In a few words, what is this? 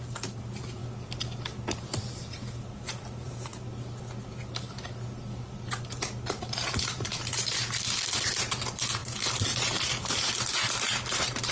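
card pack wrapper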